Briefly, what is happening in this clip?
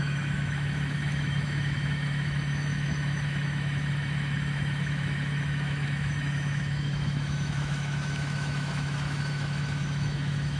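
Torqeedo 1003S electric outboard running at full power, pushing an inflatable boat at about 9–10 km/h: a steady low hum with a few thin, steady whining tones above it, over the wash of water from the wake.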